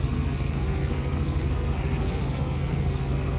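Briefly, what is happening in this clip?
Small helicopter's engine and rotor noise in steady flight, heard from inside the cabin as a dense, even low rumble.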